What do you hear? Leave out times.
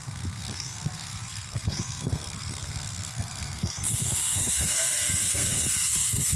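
Bicycle riding on a paved road.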